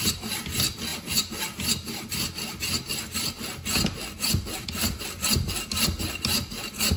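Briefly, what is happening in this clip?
Hand bow-frame meat saw cutting through a deer's skull bone between the eye and the antler burr with quick back-and-forth strokes, to take off the antlered skull plate.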